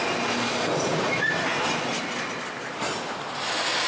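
Freight train's covered hopper cars rolling past, wheels clattering over the rails with a few knocks and a short high wheel squeal about one and a half seconds in.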